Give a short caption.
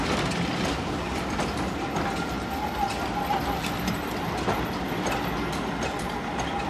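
BR Class 33 diesel locomotive 33002, with its Sulzer eight-cylinder engine, passing with a rake of coaches. Its engine gives way to the rumble and clickety-clack of coach wheels over rail joints, fading steadily as the train draws away.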